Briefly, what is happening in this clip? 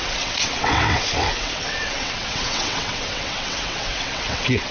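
A gloved hand scraping and digging in loose forest soil, giving a few faint scrapes and knocks over a steady background hiss.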